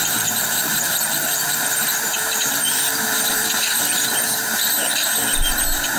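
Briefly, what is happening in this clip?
Ultrasonic dental scaler whining steadily as it lifts stain off teeth around orthodontic brackets, with the hiss of its water spray and a dental suction tip.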